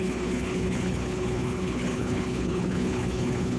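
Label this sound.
motorboat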